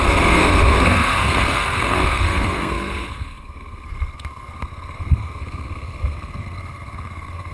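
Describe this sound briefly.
Husaberg 450 FE single-cylinder four-stroke enduro engine running on the move, its note rising and falling with the throttle.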